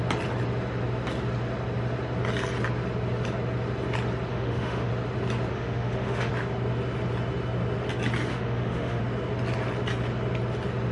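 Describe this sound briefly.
Metal spatula scraping and spreading ice cream mixture across a chilled steel ice-cream-roll plate, with a few sharp taps of the spatula on the metal, over a steady low hum.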